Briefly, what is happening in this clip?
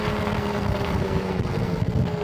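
Kawasaki Ninja 150RR two-stroke single-cylinder engine and exhaust, heard close up from beside the exhaust while riding. The engine pitch rises and falls repeatedly with throttle and gear changes.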